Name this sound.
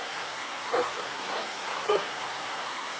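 animal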